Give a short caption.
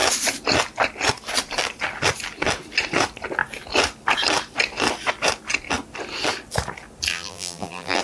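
Close-miked mukbang eating sounds: chewing of a mouthful of bibimbap, a dense, irregular run of small crunches, smacks and wet mouth noises.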